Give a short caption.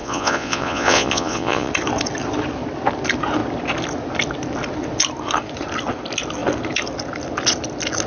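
A person chewing boiled frogs close to the microphone, with many irregular sharp crunches and clicks as the small bones are bitten.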